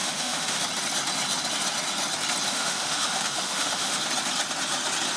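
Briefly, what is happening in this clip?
Small walk-behind mung bean harvester (mini combine) running steadily as it works through the crop, its engine and machinery growing louder as it comes closer.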